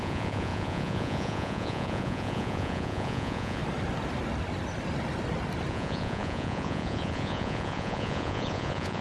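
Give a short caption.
Steady rushing of a swollen river in flood.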